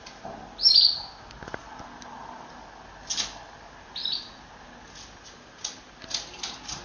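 Canary giving three short chirps a few seconds apart, the first, about half a second in, the loudest, with light taps and wing rustles from the birds moving about the wire cage.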